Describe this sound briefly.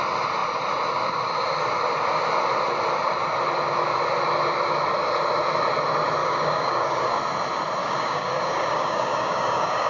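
Cessna 500 Citation's twin Pratt & Whitney JT15D turbofan jet engines running as the jet taxis and starts its take-off roll.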